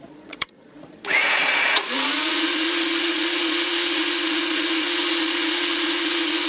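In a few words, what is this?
table saw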